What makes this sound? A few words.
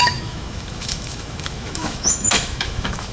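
aerosol spray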